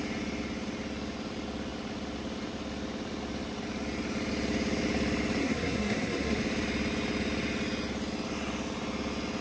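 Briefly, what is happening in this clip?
Mercedes-Benz MBE926 inline-six diesel engine idling steadily on a test stand, with an even low firing pulse.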